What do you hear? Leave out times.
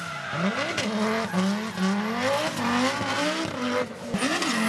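Audi quattro five-cylinder engines revving hard up and down again and again as the cars drift, with tyres squealing and skidding.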